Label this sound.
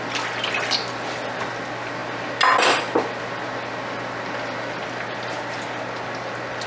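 pouring liquid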